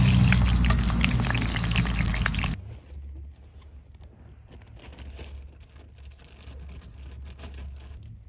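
Eggplants and green peppers sizzling in a cast-iron skillet over charcoal, a steady hiss with small crackles. It stops abruptly about two and a half seconds in, leaving only faint scrapes and clicks of a spoon working tomato paste into a bowl of diced tomatoes.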